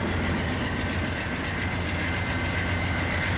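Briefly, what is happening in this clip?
Norfolk Southern diesel locomotives passing close by.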